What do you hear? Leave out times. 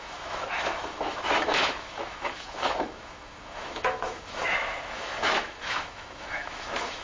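Irregular knocks and scraping, a chimney inspection camera and its push rod rubbing and bumping against the flue walls and creosote deposits as it is moved along.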